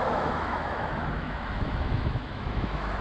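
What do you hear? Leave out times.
Wind buffeting the microphone over street traffic, with several cars passing one after another.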